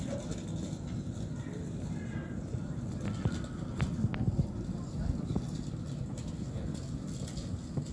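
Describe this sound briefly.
Indoor ambience of an airport terminal lounge heard through a phone microphone: indistinct background voices over a steady low hum, with occasional sharp clicks.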